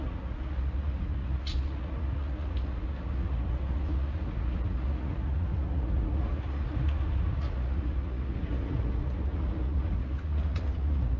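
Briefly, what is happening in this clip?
Wind rumbling on the microphone of a moving camera.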